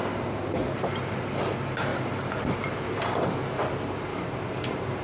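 Scattered light taps and clicks as chips are seasoned in a steel bowl and plated with tongs alongside salad, over the steady hum of a commercial kitchen.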